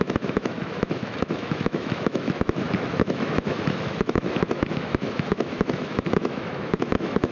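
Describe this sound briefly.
Professional aerial fireworks going off in a dense, unbroken barrage.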